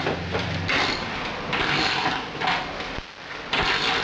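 Socket wrench ratcheting in short bursts, about one stroke a second, tightening a lag bolt through a wooden wall bracket, with a single sharp click about three seconds in.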